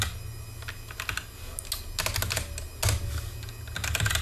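Computer keyboard being typed on, keys clicking in short irregular runs, over a steady low hum.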